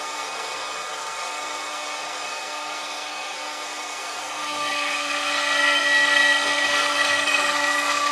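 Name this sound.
router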